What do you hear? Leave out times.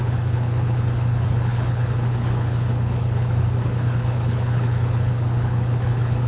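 Steady low mechanical hum that holds level and pitch without any change.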